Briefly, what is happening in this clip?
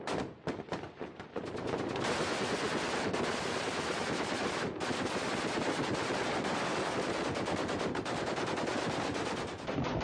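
Heavy automatic gunfire from machine guns and rifles.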